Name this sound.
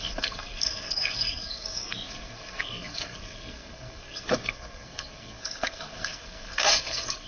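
ambience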